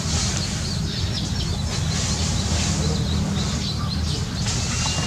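Steady outdoor background noise with faint, scattered bird chirps; a thin, steady high tone sounds for about two seconds near the end.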